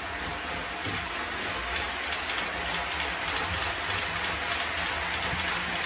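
OO gauge model freight train running along the track: a steady rolling hiss of wheels on the rails over a low steady hum, growing a little louder as the Bachmann Class 66 and its wagons approach.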